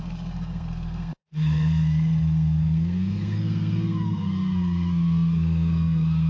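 Off-road Jeep's engine held at high revs, straining as the vehicle climbs a muddy bank. Its pitch rises a little about two and a half seconds in and drops back a second or so later. The sound cuts out briefly near the start.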